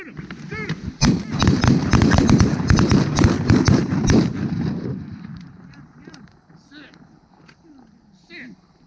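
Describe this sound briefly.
Geese honking in two short runs.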